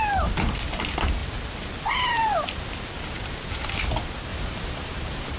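Orange tabby kitten meowing twice, each a short high meow falling in pitch, the first at the start and the second about one and a half seconds in. A few sharp clicks come between the meows and again about three and a half seconds in.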